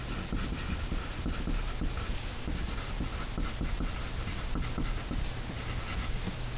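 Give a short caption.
Yellow wooden pencil writing on a pad of graph paper: quick scratching strokes and small taps of the point as a line of words is written out.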